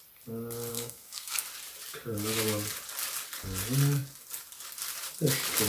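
Clear plastic grow bag crinkling as it is handled and folded, with scattered soft crackles, broken by three short wordless hums from a man's voice.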